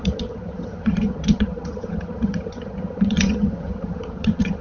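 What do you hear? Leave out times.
Light metal clicks and taps as a screwdriver works at the handle lock of a Penn International 20 reel and the handle is worked off its shaft.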